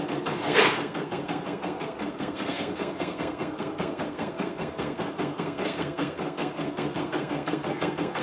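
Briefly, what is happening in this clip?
CNY computerized embroidery machine stitching a design, its needle going in a fast, even rattle.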